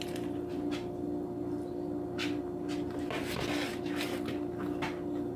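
Close-up chewing of a bite of sandwich, soft mouth noises with two sharp clicks about three and a half seconds in, over a steady low hum.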